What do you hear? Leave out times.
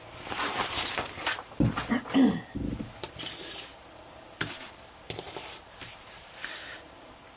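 Tabletop crafting handling noises.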